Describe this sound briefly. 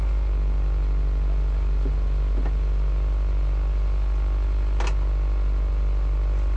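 Lada Niva driving with its engine running at a steady speed, with occasional sharp knocks and rattles.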